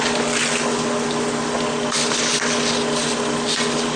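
Sheets of paper being handled and swapped: a few soft rustles, then three short sharp crinkles or taps, over a faint steady electrical hum.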